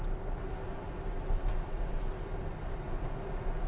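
Steady road and tyre noise of a Tesla electric car cruising at about 70 km/h, a low rumble with a faint steady hum and no engine sound.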